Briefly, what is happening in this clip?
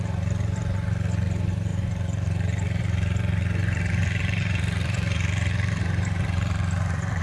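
Yanmar YM2700 small diesel tractor's engine running steadily as it tows a trailer loaded with sacks of rice.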